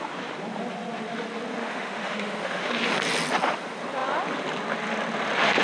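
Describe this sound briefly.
Mountain bikes rolling past close by on a dirt forest trail.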